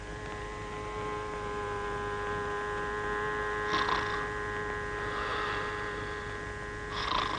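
Electric salon hood hair dryer running with a steady electrical hum. A short noisy burst comes about three and a half seconds in and a louder one near the end.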